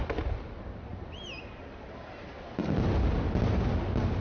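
Aerial firework shells bursting: two sharp bangs at the start, a quieter lull, then a loud run of bangs and crackle from about three seconds in.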